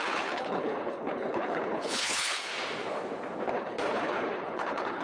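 Fireworks going off: steady crackling throughout, a loud hiss a little past two seconds in, and sharp bangs of bursting shells around four seconds in and several times near the end.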